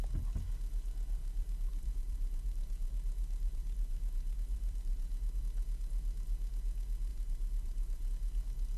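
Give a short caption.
2008 VW Rabbit's 2.5-litre five-cylinder engine idling steadily, fully warm, at a slightly high idle of about 1000 rpm. The car stalls intermittently when hot, which the mechanic puts down to a failing crankshaft (engine speed) sensor.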